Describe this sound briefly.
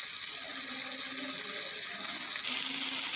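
Rice vermicelli and vegetables sizzling in a hot frying pan as they are stirred and tossed with a fork and wooden spatula.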